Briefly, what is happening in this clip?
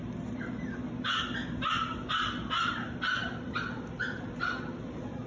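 F1b Maltipoo puppy (Maltese × toy poodle) giving short, high-pitched play yips and barks while wrestling with a littermate.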